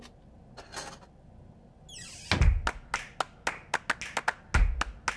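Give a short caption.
Scattered light clinks and knocks of kitchen things.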